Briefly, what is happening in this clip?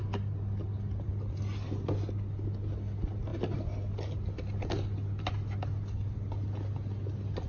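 Handling noise from unpacking a plastic wavemaker controller and its cables from a cardboard box: scattered, irregular clicks and knocks over a steady low hum.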